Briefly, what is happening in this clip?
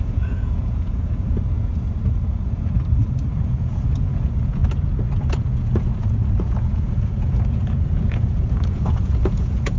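Pickup truck in four-wheel drive crawling over a rough gravel desert track, heard from inside the cab: a steady low rumble of engine and tyres with frequent clicks and rattles from stones and the cab.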